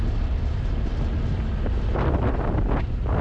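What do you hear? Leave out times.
Honda Africa Twin motorcycle riding at road speed: engine running under heavy wind noise buffeting the microphone.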